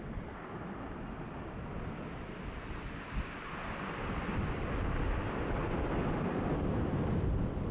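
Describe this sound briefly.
Sea waves breaking against rocks along the shore.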